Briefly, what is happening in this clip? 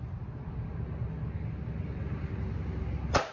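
A steady low rumble.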